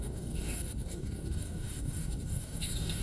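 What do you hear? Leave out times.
Outdoor ambience by a small ditch: a steady low rumble with faint scattered clicks.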